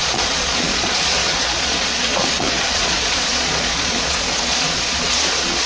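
Broad beans and chopped onion sizzling steadily in oil in a frying pan, stirred with a wooden spoon that gives a few light knocks against the pan.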